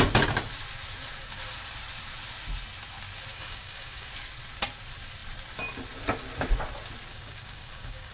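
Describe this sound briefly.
Noodles and cabbage sizzling in a hot nonstick frying pan while a wooden spatula stirs and scrapes them, with a steady frying hiss and scattered sharp knocks of the spatula against the pan.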